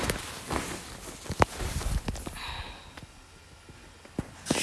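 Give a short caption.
Fabric rustling and handling noises as a cap is stitched by hand with needle and thread, with a few sharp knocks.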